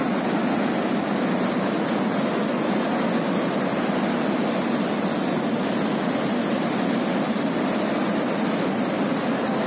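Floodwater pouring through a dam's open spillway gates and churning in the channel below, a steady, unbroken rush of water; the gates are releasing a reservoir filled to the brim by days of continuous rain.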